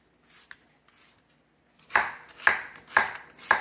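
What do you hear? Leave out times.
Chef's knife chopping an onion on an end-grain wooden butcher-block board, each stroke ending in a sharp knock of the blade on the wood.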